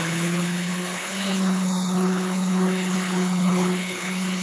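Electric orbital sander with vacuum dust extraction and 180-grit paper running steadily on a lacquered cabinet door: a steady motor hum with a hiss over it, dipping briefly twice.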